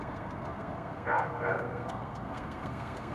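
Steady outdoor background hiss with a faint, regular ticking running through it, and two short pitched calls about a second in, of an animal or a distant voice.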